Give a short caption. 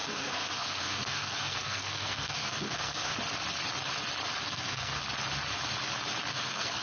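Pork belly cubes sizzling in a hot metal wok, a steady hiss.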